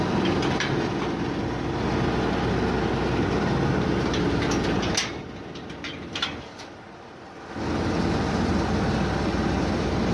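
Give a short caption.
The drive motor of a 1922 Eli Ferris wheel running steadily with a mechanical rattle.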